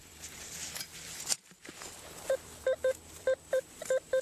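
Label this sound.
metal detector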